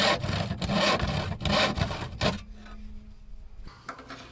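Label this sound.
handsaw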